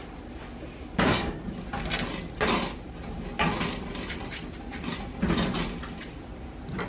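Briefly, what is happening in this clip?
Clatter and knocks of a comal griddle shifting on a gas stove's grate and of a spatula against it as gorditas are turned.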